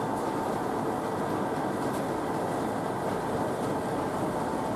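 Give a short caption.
Wood briquette press and its feed machinery running steadily, with a constant whine over dense mechanical noise.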